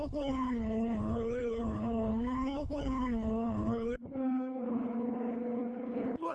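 A man's long, drawn-out wail, a mock lament that swells and wavers in pitch, over a low rumble inside the car. About four seconds in it cuts abruptly to a different, steadier wailing voice that rises in pitch near the end.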